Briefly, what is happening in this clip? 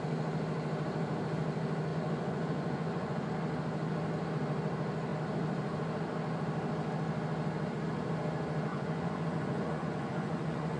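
Kashima Rinkai Railway 6000-series diesel railcar heard from inside the cabin while running: a steady engine drone with wheel and rail noise.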